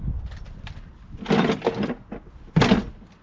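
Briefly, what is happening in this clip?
Tools and toolbox parts being handled and moved.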